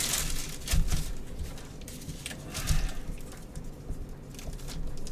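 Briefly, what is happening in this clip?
Clear plastic bag and sleeve crinkling and rustling in gloved hands as a trading card is packed, in irregular bursts.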